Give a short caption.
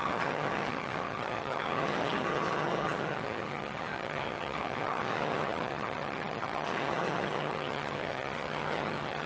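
Busy bowling centre: a steady murmur of many voices, with the rumble of bowling balls rolling down the lanes and a few sharp clatters of pins.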